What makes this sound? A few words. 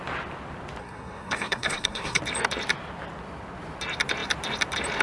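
RC car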